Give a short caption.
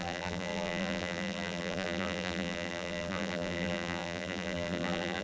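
Candy GrandO front-loading washing machine running a wash, its drum motor humming steadily with a few constant tones while the drum tumbles a load of towels.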